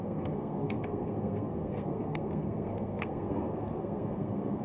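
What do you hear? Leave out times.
Scattered small crinkles and ticks of a plastic Ciao Churu cat-treat pouch being handled and torn open, over a steady low background hum.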